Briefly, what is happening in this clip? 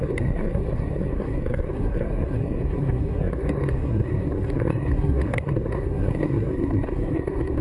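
Honda Pioneer 1000 side-by-side's parallel-twin engine running steadily as the machine drives over a rocky dirt trail, with occasional knocks from stones under the tyres.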